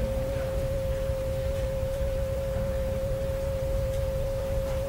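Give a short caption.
A steady, unbroken pure tone, an electrical whine, over a low steady hum of room noise.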